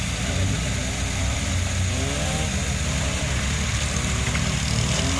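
Classic Lada sedan's engine revving as the car accelerates past and pulls away, its pitch rising and falling with the throttle over a constant low rumble.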